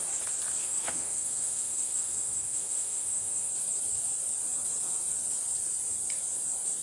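Steady, high-pitched insect chorus, with a couple of faint clicks in the first second.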